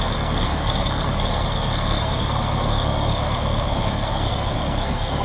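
Vintage tractor engine idling steadily, with a constant high hum above it.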